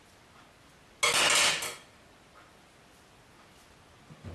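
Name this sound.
metal tool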